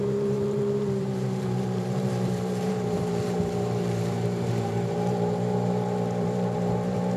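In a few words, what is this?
boat motor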